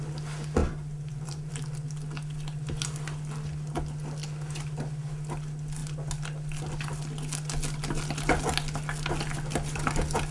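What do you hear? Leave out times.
A utensil stirring and scraping in a pan of bioplastic mixture as it cooks from liquid to gel, with irregular small clicks and scrapes, over a steady low hum.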